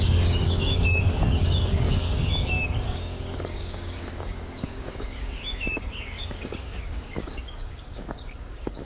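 Many small birds chirping, a busy chorus of short overlapping calls that thins in the middle and picks up again about five and a half seconds in. A low steady hum fades out about two and a half seconds in, after which irregular soft steps in snow come through under the birdsong.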